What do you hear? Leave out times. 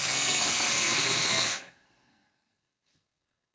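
Cordless drill boring into a stuck screw in the side cover of a Bafang geared hub motor, with a steady high whine.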